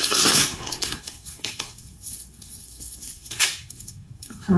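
Thin wrapping crinkling in the fingers as a small piece of jewelry is unwrapped: a burst of crinkling in the first half second, then scattered small rustles and one more crinkle later on. A short hum of a voice near the end.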